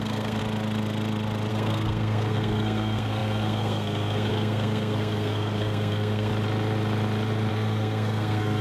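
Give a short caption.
Small gasoline lawn mower engine running steadily at a constant speed while the remote-controlled mower cuts grass.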